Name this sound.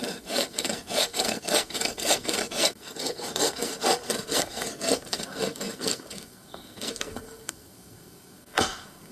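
hatchet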